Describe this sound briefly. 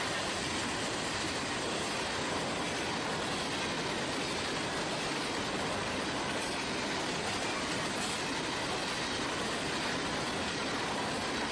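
Freight train coal hopper cars rolling past close by: a loud, steady rolling noise of steel wheels on rail, with the clickety-clack of wheels over the track.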